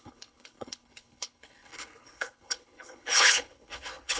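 Folded e-bike handlebar stem handled and lifted upright: light clicks about four a second at first, then sharper clicks and a brief loud scraping rub about three and a half seconds in.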